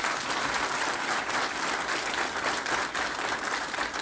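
An audience applauding: many people clapping together in a dense, steady patter.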